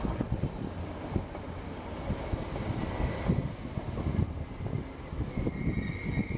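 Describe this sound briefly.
Sanyo Electric Railway electric train passing close by, its wheels knocking steadily over the rails.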